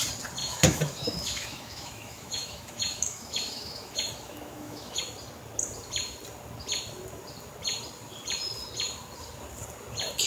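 A bird chirping over and over, short high chirps that drop in pitch, about two a second. A single thump about half a second in.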